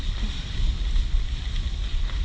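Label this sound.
wind noise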